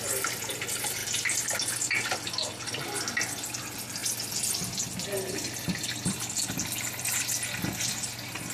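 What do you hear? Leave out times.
A whisk stirring a simmering cream sauce in a stainless steel skillet: liquid sloshing and bubbling, with many light clicks of the whisk against the pan.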